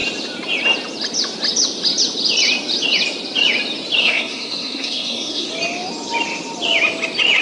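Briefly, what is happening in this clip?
Small songbirds chirping and singing.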